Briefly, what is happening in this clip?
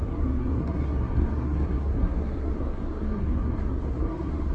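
A vehicle engine running steadily at an even speed: a constant low drone with a steady hum over it.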